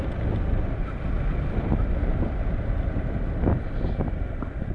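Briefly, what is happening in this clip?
Yamaha MT15 V2 motorcycle being ridden.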